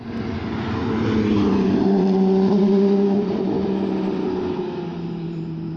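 Rally car engine running at high revs as the car comes up the stage road, loudest about two to three seconds in and then easing to a steady, lower level.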